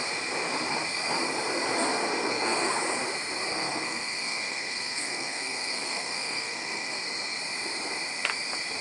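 Night insect chorus: several steady high-pitched trills running on without a break.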